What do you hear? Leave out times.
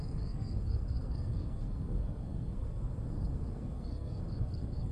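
Outdoor ambience.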